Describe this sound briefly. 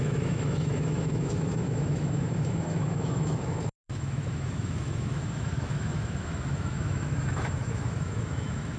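Steady low rumble of road traffic.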